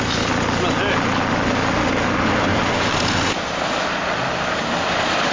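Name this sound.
car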